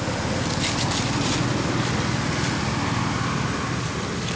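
Steady low rumble of outdoor background noise, with a few brief dry crackles about a second in.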